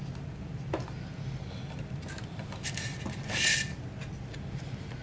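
Clear plastic deli cups being handled and set down on a table: a few light clicks and knocks, and one short plastic scrape about three and a half seconds in, over a steady low hum.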